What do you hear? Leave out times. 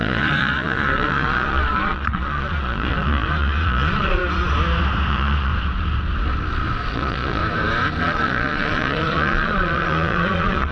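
KTM XC-W 150 two-stroke dirt bike engine at race pace, its revs climbing and dropping again and again through the gears, over a heavy low rumble of wind on the microphone.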